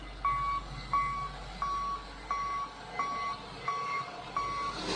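A forklift's warning beeper sounding a steady train of short, even beeps, about three every two seconds, over the low hum of its engine. A hiss swells near the end.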